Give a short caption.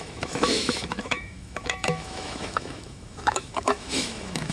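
A thermos and cup being handled for tea: scattered knocks, scrapes and light clinks, a few of them ringing briefly.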